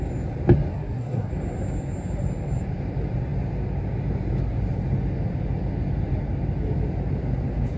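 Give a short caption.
Car engine and road noise heard from inside the cabin in slow city traffic: a steady low hum.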